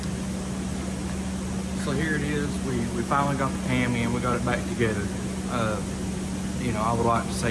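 A man talking over a steady low hum; he starts speaking about one and a half seconds in.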